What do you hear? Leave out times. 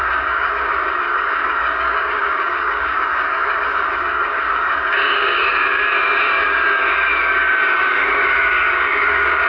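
Recorded turbine sound from the onboard sound system of an HO scale MTH Union Pacific gas turbine locomotive model: a steady rushing whine through the model's small speaker.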